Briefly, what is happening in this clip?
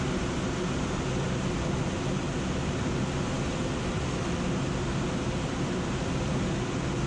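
Steady rush of air over a Schweizer SGS 2-32 glider in unpowered soaring flight: a loud, even wind noise with a faint low hum beneath it.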